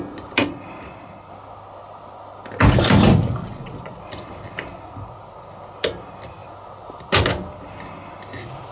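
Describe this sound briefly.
Clicks and knocks of washing machine controls being set: push buttons pressed in and programme dials turned, in scattered clusters with short quiet gaps between them.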